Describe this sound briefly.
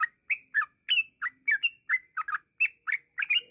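Yellow-vented bulbul (trucukan) singing 'ngropel'.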